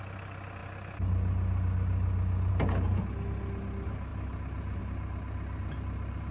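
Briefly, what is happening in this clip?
JCB 3DX backhoe loader's diesel engine running steadily, its note shifting up in steps a few times, with a few faint knocks.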